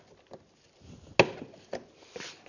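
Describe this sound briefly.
Plastic retaining clips and the plastic lower grille of a 2014–2019 Toyota Corolla bumper cover clicking and snapping as the clips are worked loose with needle-nose pliers and the grille is pushed out. There are several separate clicks.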